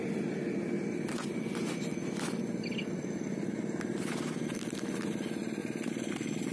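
A small engine running steadily with a fast, even pulse, with a few sharp clicks and taps over it.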